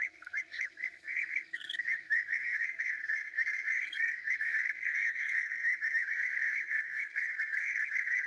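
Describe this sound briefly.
European bee-eaters calling.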